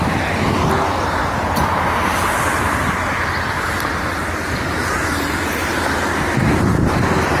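Road traffic: a steady hum of cars driving along a town street, with louder low rumbling in the last second or two.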